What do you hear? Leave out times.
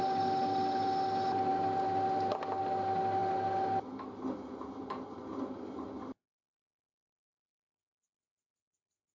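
Metal lathe running with a steady whine while a cutting tool turns a small metal part.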